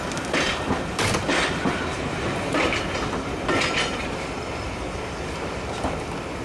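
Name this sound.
train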